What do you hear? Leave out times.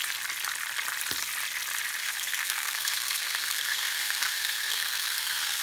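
Lingcod fillets sizzling and crackling in hot oil in a frying pan.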